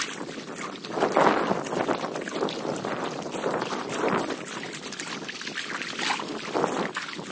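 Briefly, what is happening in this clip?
Rushing, splashing water of a fast-flowing flooded river, with a few louder surges.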